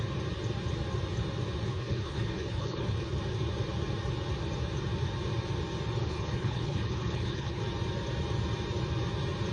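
maXpeedingrods 12 V 8 kW diesel air heater running, its blower pushing air out through a round outlet vent: a steady low rumble and rush of air with a faint hum.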